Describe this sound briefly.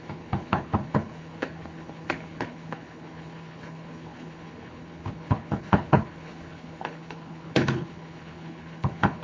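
A metal spoon rapped against a container's rim in quick runs of four or five sharp knocks, several times over, knocking thick hot-process soap batter off the spoon.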